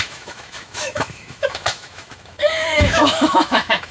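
A few sharp hand slaps on a person's body in the first two seconds, then a long drawn-out shout of "oooi" from a little past halfway to the end.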